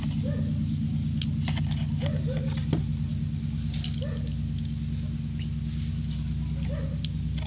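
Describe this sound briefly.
Fingers handling a small cardboard toy box as it is turned over.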